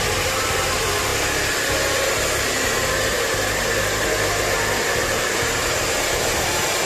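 Handheld electric hair dryer running steadily while drying a person's hair.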